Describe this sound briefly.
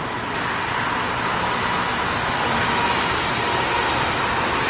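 Cargolux Boeing 747 freighter's four jet engines at takeoff thrust as it lifts off and climbs.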